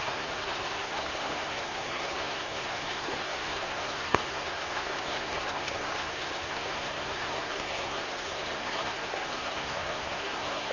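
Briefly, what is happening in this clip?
Shallow stream trickling and splashing over rocks, a steady rush of running water.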